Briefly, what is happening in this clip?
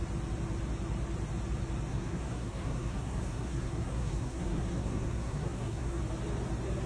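A Yutong coach's engine running as the coach creeps forward at low speed, a steady low drone and hum under an even hiss.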